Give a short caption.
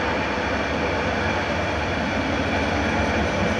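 Stadler Flirt electric multiple unit of two coupled units running past along the platform: a steady rumble and hiss of wheels on rail and running gear, slowly growing louder.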